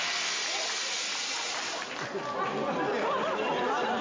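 A jet of spray hissing for about two seconds, then crowd voices.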